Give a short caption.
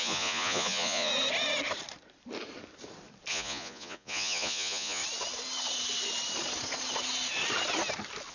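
Ice auger with a blue spiral cutting head boring a hole through the ice: a continuous scraping sound with wavering high squeals as the blades cut.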